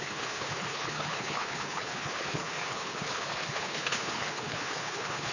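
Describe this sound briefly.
A shallow rocky creek running over a small cascade: a steady rush of splashing water, with a few brief sharp ticks.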